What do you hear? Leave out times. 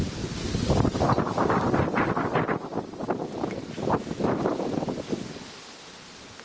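Gusty wind buffeting the microphone.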